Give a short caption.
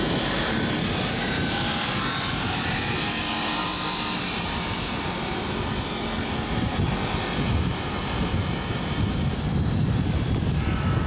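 Wind buffeting an outdoor microphone in a steady, uneven rumble, over a faint continuous mechanical whir.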